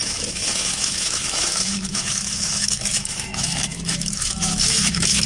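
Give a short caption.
Paper fast-food sandwich wrapper crinkling and rustling as it is peeled open and handled, many quick small crackles, over a steady low hum.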